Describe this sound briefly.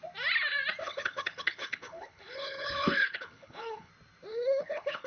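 A baby laughing hard, in several bursts of high-pitched giggles and belly laughs.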